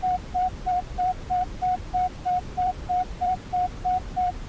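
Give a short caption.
An isochronic tone.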